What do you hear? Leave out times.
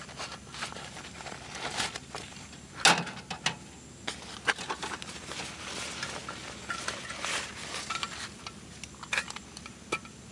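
Camping cookware and gear being unpacked and set out on a camp table: a soft bag rustling, with irregular clicks, clinks and knocks.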